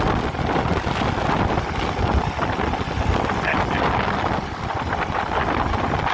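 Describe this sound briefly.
Wind buffeting the microphone in gusts over a Kubota compact tractor's diesel engine running as it drives around.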